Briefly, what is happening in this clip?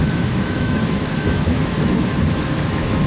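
Kintetsu 8000-series electric train heard from inside the car while running: a steady wheel-and-rail rumble with a thin traction-motor whine that climbs slowly in pitch as the train gathers speed.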